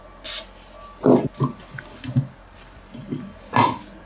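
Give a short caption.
Light metal clicks and several sharp knocks as a rusted cast-iron clothes iron is worked apart with an Allen key and its parts are handled.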